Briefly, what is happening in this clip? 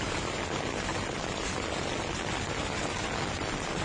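Steady rain falling on open water and grass, an even hiss of many small drops.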